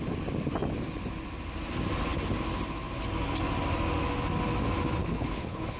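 Steady low vehicle rumble heard from inside a car cabin, with a faint steady hum and a few light clicks around the middle.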